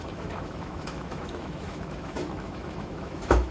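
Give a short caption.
Seafood boil simmering in a pot of sauce, a steady bubbling.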